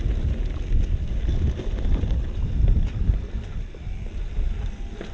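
Wind rumbling on the microphone over the rattle of a mountain bike riding a rocky trail.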